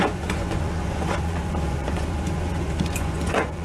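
Latches of a black plastic hard rifle case snapping open as the lid is freed: two sharp clicks, one just after the start and a louder one near the end, over a steady low hum.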